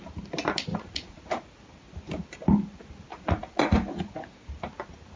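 Irregular light clicks and knocks of a rocker switch and wiring being pushed and seated into the tube body of a homemade cordless hand drill.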